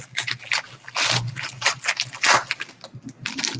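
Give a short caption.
Foil wrapper of a trading-card pack being torn open and crumpled.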